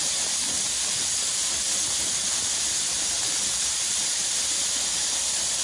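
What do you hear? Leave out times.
Wind blowing across an open field: a steady hiss.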